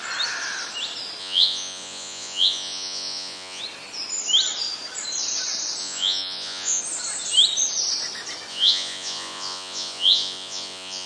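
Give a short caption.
Birds chirping.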